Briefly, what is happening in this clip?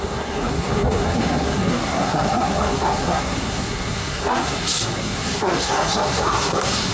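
Rain with rolling thunder: a steady wash of rain and rumble, a swell of hiss.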